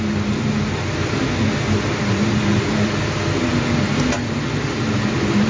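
Steady mechanical hum of a running machine with a low wavering tone, and one light metallic click a little under four and a half seconds in.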